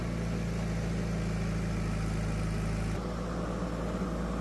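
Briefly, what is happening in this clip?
Diesel engines of a JCB 3DX backhoe loader and farm tractors running steadily at low revs during earth loading. The engine note shifts abruptly several times.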